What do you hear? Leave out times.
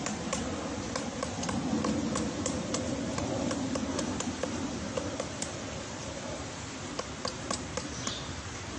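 Pileated woodpecker chiselling into a tree trunk, pecking out a large hole: sharp wooden knocks in irregular clusters of a few quick strikes with short pauses between. These are excavating blows that tear out wood, not an even drumming roll.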